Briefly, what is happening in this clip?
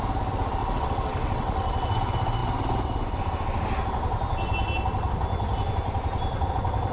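Royal Enfield Himalayan's single-cylinder engine running at idle and low speed in slow traffic: a steady, rapid low thump.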